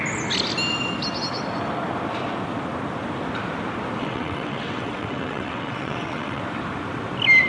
berlin, amsel - antwort von meinem bruder auf bonn altstadt, amsel, juni 2003